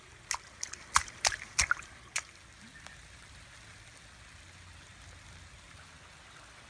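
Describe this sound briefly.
Steady spring rain falling and dripping.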